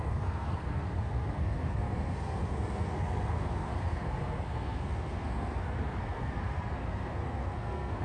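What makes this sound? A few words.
jet engine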